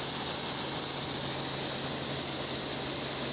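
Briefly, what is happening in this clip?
Helicopter engine and main rotor running steadily in cruise flight, heard from inside the cabin: a loud, unchanging drone with a steady low hum.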